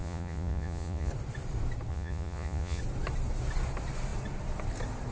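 Car cabin interior: low engine and road rumble as the car turns, with the turn-signal relay ticking evenly about three times a second and a few light knocks in the middle.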